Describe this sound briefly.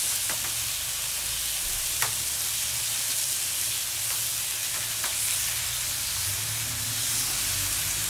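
Peach slices frying on a hot steel fire plate, a steady sizzle, as spirits are poured over them from a glass, with a few faint clicks.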